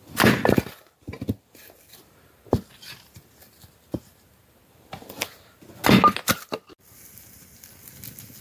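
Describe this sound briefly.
Axe splitting firewood on a chopping block.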